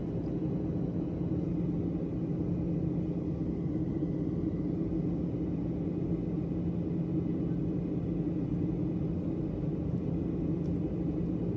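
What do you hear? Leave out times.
Steady vehicle rumble with a constant low hum running through it.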